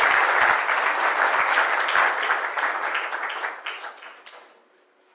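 Audience applauding, many hands clapping at once, dying away about four to five seconds in.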